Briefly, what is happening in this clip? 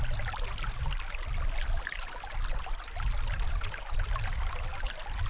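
Shallow stream rushing and splashing over rocks right beside the microphone: a steady, full water noise with a low, uneven rumble underneath.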